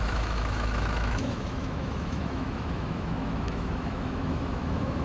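A large engine idling close by with a heavy low rumble, which cuts off suddenly about a second in, leaving steady city traffic noise from passing trucks and vans.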